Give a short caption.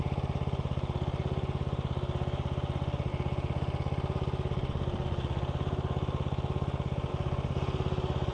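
Mobil K Gepard walk-behind tractor's engine running steadily under load as it pulls rotary star weeders and cultivator tines through potato interrows, with an even, unchanging engine note.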